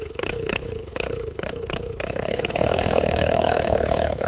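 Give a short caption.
Small turbocharged go-kart engine revving hard and pulling away, its note rising and dipping through gear changes as the kart runs along the road.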